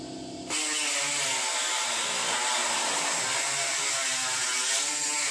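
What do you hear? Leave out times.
A power tool cutting through a car's sheet-metal radiator support, its motor pitch wavering under load.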